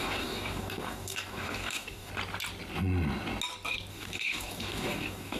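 Metal chopsticks clicking and scraping against a ceramic bowl as sticky noodles are mixed through thick black bean sauce, with soft wet squishing. A short, low hum of a voice comes about halfway through.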